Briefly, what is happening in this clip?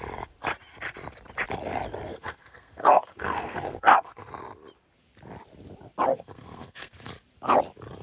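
French bulldog growling in excited play.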